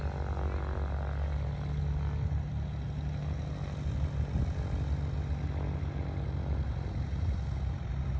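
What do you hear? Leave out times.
Small propeller airplanes' piston engines.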